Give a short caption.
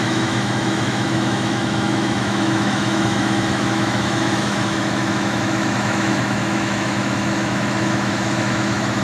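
Claas Lexion combine harvester running steadily while its unloading auger pours threshed oats into a trailer.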